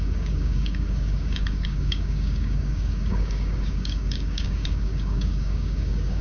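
Light clicks and taps of small metal and plastic outboard-carburetor primer parts being handled and fitted together. A few come about one and a half seconds in and a quicker cluster about four seconds in, over a low steady hum.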